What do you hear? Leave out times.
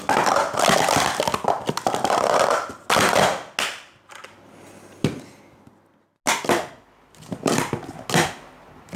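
Plastic sport-stacking cups clattering rapidly as they are stacked up and down through the cycle sequence on a stack mat. The fast clatter comes in several runs with short pauses between them.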